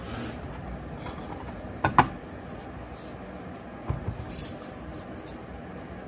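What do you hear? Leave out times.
Hands handling air-dry clay and a piece of burlap on a plastic tray: faint rubbing.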